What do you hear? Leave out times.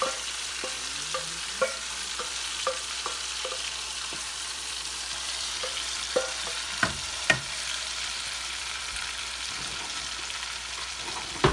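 Hot oil sizzling steadily as marinated mutton and its yogurt masala are poured into a wok of fried onions.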